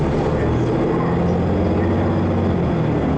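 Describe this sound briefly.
Interior of a 2015 Nova Bus LFS city bus under way: engine and drivetrain running steadily, climbing in pitch several times as the bus accelerates through its gears. A high whine rises and falls with it, and the cabin gives occasional sharp rattles.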